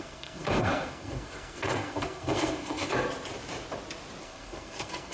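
Metal clunks from the hand-pushed feed arm of a homemade bandsaw blade sharpener advancing the blade tooth by tooth, with the arm snapping back on its return spring. There are about five knocks at uneven spacing.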